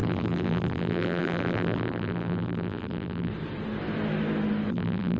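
A steady, low engine hum, like a motor vehicle running nearby, with a slight swell about a second in.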